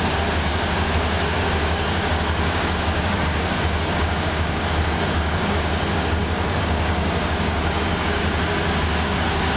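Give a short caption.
Diesel locomotive engine running steadily, a low even drone that does not change, heard close by during uncoupling.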